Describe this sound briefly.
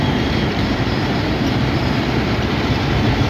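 HO scale model track-maintenance train running along the layout's track, a steady rolling noise of small wheels on rail.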